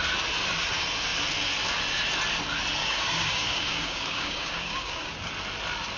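Rivarossi model tram running around a small oval track: its small electric motor and gearing whir steadily, with faint clicks from the wheels on the rails. A little quieter near the end.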